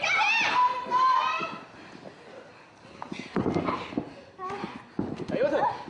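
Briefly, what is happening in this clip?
High-pitched voices shouting and calling out.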